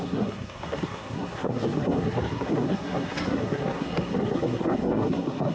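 Mountain bike rolling fast down a dirt and rock trail, the frame and parts rattling with frequent small knocks over the bumps, under heavy gusty wind buffeting the action camera's microphone.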